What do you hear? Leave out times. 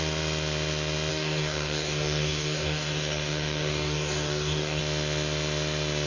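Honda GX25 25 cc four-stroke OHC brushcutter engine running on its own.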